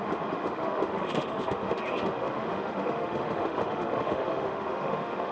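Even, rough hiss of road and wind noise inside the cabin of a moving BMW i3. Just after the start the low rumble cuts out abruptly and the brighter hiss carries on steadily.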